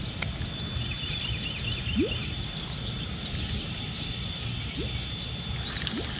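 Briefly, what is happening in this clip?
Outdoor pond-side ambience: small songbirds trilling in short repeated phrases over a low steady rumble.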